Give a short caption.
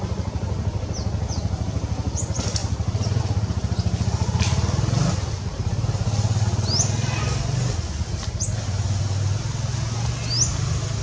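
A motor vehicle engine running steadily with a low hum.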